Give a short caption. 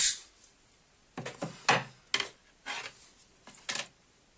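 Small plastic hose fittings and hand tools handled on a wooden tabletop.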